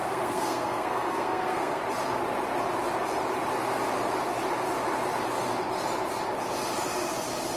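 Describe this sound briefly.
Cabin noise of an SMRT C751B metro train (Kawasaki Heavy Industries / Nippon Sharyo) running between stations: a steady rumble of wheels on rail with motor hum and some wheel squeal.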